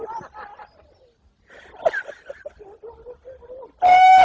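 Several people shouting and calling out over each other, ending about four seconds in with one loud, held, level-pitched call lasting about half a second.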